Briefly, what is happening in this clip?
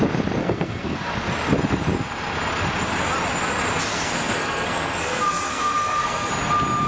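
Dense city street traffic and the running engine of a double-decker bus, heard from its open top deck as it moves slowly through traffic.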